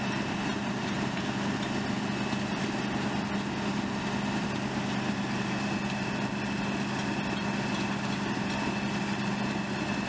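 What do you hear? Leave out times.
Caterpillar 3408 eight-cylinder diesel engine of a CMI PR500FL Roto Mill pavement milling machine running steadily at a constant speed, with a thin steady high whine above the engine note.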